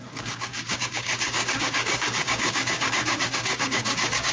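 Green bell pepper being grated on a stainless steel box grater: quick, even rasping strokes, about five a second, starting about half a second in.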